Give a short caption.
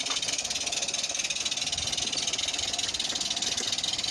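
A 16mm-scale live-steam Decauville 0-4-0 garden-railway locomotive running under steam, a steady hissing.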